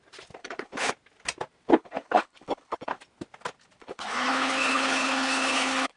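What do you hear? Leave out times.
Cordless drill-driver backing screws out of a plastic radiator fan shroud: irregular knocks and clatter of plastic parts.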